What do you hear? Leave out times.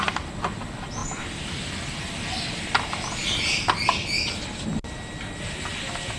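Light plastic clicks of knobs and fader caps being pressed onto an audio mixer's control shafts, with a few short bursts of faint high chirping over steady background hiss.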